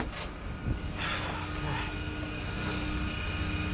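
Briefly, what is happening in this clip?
Rollback tow truck's engine running steadily.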